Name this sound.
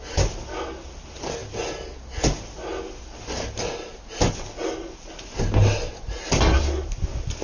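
medicine ball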